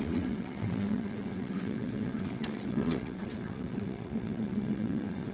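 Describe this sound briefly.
Running noise heard inside an Intercity passenger coach rolling along the track: a steady low hum with a few sharp clicks and knocks from the wheels over the rails.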